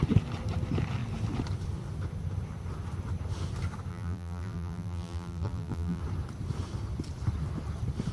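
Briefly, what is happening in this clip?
Horse's hoofbeats at the canter on a sandy dirt arena: a run of dull strikes with a rolling rhythm.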